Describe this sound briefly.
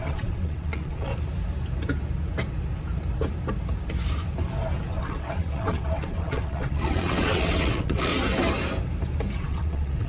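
A spoon stirring thick, simmering apple butter in a stainless steel stockpot, rubbing and scraping along the pot with scattered soft taps.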